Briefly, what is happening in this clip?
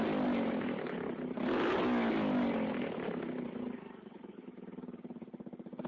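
Yamaha XT125X's single-cylinder four-stroke engine, breathing through an aftermarket pit-bike big-bore exhaust, being revved. It gives a few short throttle blips.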